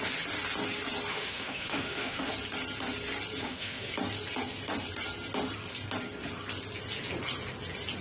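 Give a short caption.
Cashew pieces frying in ghee in a stainless steel kadai, sizzling, while a steel spoon stirs them with repeated irregular clicks and scrapes against the pan.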